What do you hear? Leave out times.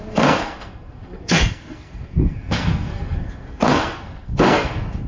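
Gunfire from AR-15-type rifles in .223/5.56: well over a dozen sharp shots at irregular intervals, some loud and close, others fainter, each with a short ringing tail.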